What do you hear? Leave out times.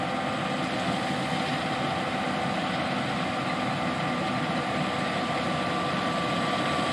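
John Deere S780 combine harvesting soybeans: a steady drone from the engine and threshing machinery.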